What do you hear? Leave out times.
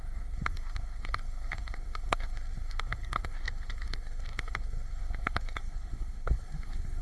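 Heavy storm rain falling on a lake, with many irregular sharp drop taps over a steady low rumble of strong wind on the microphone.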